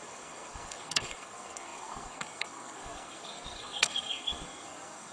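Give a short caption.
Kick scooter rolling on a concrete sidewalk, its small hard wheels clacking in quick pairs over the joints several times.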